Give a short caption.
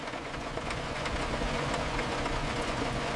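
Steady rain ambience: rain falling on windows as an even, continuous wash.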